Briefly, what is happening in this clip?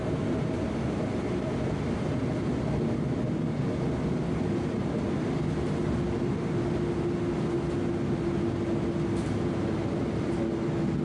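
A TriMet MAX light rail car running along the track, heard from inside the car.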